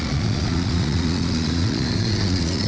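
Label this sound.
motorcycle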